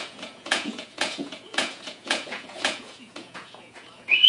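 A person coaxing a dog with quick clicking calls, about two a second, then a short rising whistle near the end.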